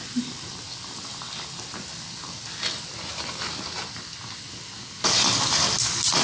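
Hot oil sizzling as rice vadai deep-fry in a pan, faint and steady at first, then from about four and a half seconds in much louder sizzling with sharp crackles and pops.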